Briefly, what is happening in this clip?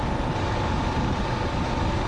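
Kawasaki KLR 650's single-cylinder engine running steadily at riding speed, mixed with heavy wind noise on the microphone.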